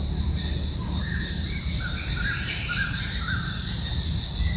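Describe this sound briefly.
Forest ambience.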